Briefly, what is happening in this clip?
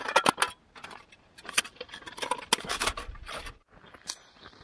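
Thin metal panels of a folding wood-chip camp stove clicking, clinking and scraping as it is slid out of its fabric pouch and unfolded by hand.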